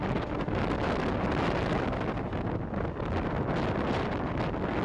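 Wind rushing and buffeting over the microphone at the open door of a moving MEDHA three-phase EMU, with the train's running noise underneath, steady throughout.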